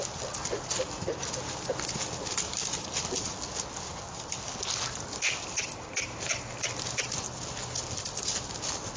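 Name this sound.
pony hooves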